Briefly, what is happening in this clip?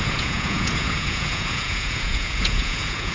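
Water rushing and spraying along the hull of a Tempo scow sailing dinghy heeled over at speed, with wind on the microphone. It is a steady hiss and rumble, with a couple of light knocks.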